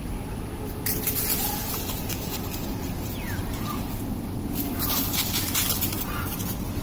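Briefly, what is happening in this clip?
Birds calling outdoors.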